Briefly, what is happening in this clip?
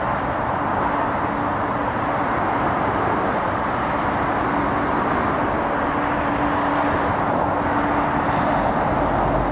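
Motorway traffic passing below: a continuous rush of tyre and engine noise from lorries and cars.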